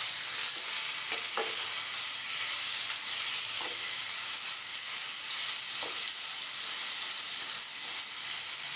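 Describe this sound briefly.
Minced chicken with chopped onion, ginger and garlic sizzling in oil in a nonstick pan while it is stirred with a wooden spoon, with a few light knocks of the spoon against the pan.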